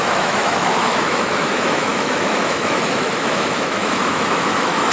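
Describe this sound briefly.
Steady, loud rush of muddy floodwater pouring in a torrent down a street.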